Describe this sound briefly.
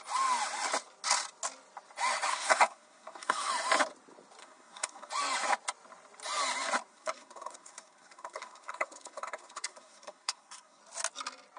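Workshop handling sounds: repeated clicks, knocks and clatter of hand tools and hardware.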